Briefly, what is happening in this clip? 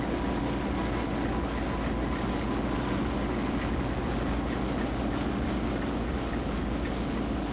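Steady low drone of a lorry engine heard from inside the back of the vehicle as it drives along a road, with a faint whine slowly rising in pitch.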